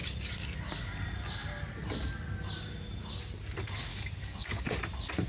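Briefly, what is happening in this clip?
Collapsible net fish traps being handled and stacked on a wooden boat deck: frequent knocks and rattles of the trap frames against the planks.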